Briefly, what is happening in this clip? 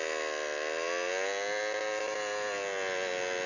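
A vehicle engine running while driving along the road, with a steady note.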